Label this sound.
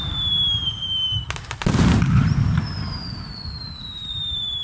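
fireworks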